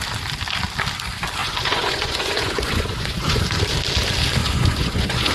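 Bicycle tyres crackling and crunching over a dry, rutted dirt track, with wind buffeting the microphone in a steady low rumble.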